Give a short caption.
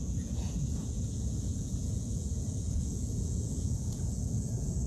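Steady high-pitched insect chorus over a low rumble of background noise.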